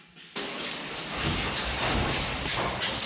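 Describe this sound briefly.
Shop noise from race cars being pushed around by hand: rolling, scraping and knocks, coming in separate stretches that start and stop abruptly.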